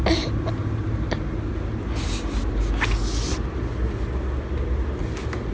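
Baby feeding from a bottle: soft sucking and swallowing clicks, with a brief rustle about one and a half seconds in.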